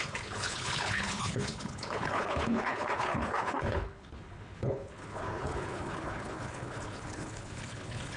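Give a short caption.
Kitchen tap running into a plastic bowl of tomatoes in a stainless-steel sink as the tomatoes are rinsed.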